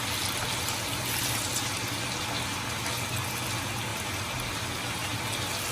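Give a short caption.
Vegetables sizzling as they stir-fry in a pan, a steady hiss with a low hum underneath.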